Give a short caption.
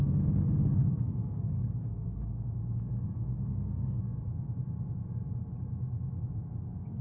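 Detroit Diesel Series 60 diesel engine of a 2001 MCI D4000 coach, heard on board from the rear seats, running under load.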